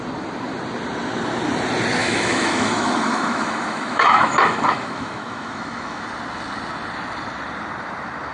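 A car driving over a level crossing: its tyre and engine noise swells and fades, with three sharp clunks about four to four and a half seconds in as its wheels go over the rails.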